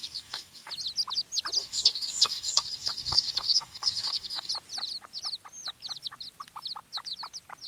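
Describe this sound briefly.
Wild chicken chicks peeping in a rapid, continuous run of high chirps.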